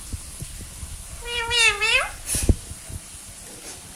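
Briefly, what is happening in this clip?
Indian ringneck parakeets calling.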